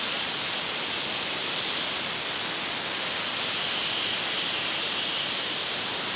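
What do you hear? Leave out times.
Dry ice blasting gun firing a continuous loud hiss of compressed air and dry ice pellets, blasting limescale off steel machine parts.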